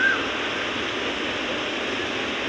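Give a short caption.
Steady outdoor city street ambience: an even hiss of traffic and crowd noise with faint distant voices now and then.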